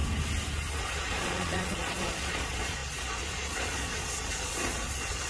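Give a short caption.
Oxy-fuel cutting torch hissing steadily as it cuts through the corrugated steel wall of a shipping container.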